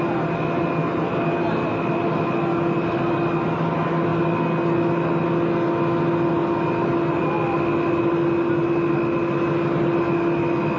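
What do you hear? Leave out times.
Steady mechanical drone of the cable car station's gondola drive machinery: a constant low hum with a thin higher whine over it.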